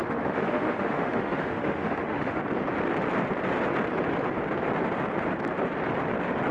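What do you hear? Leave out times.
Steady rush of wind on the microphone of a camera mounted on a track bike riding at about 28 mph, mixed with the rolling noise of the tyres on the wooden track.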